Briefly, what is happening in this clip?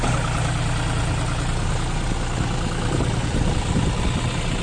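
John Deere tractor's diesel engine running steadily at low speed under load, pulling a heavily loaded trailer over a rough dirt track.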